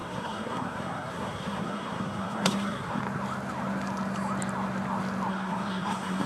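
Distant emergency-vehicle siren on a fast yelp, rising and falling several times a second, faint over a steady low hum. A single sharp click comes about two and a half seconds in.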